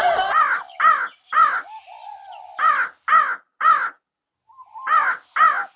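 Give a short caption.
Crows cawing.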